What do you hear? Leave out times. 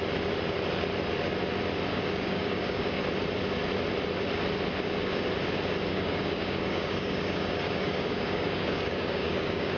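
Ultralight trike's rear-mounted pusher engine and propeller running steadily at an even pitch in flight, with wind rushing over the open cockpit.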